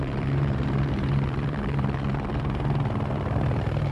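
Helicopter in flight, a steady low hum with a faint fast flutter.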